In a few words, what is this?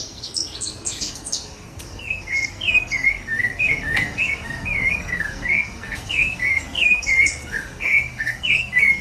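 thrush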